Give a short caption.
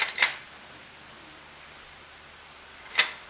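Tangled silver jewelry (bangles and earrings) clinking and knocking together as it is handled, in scattered short metallic clicks with pauses between.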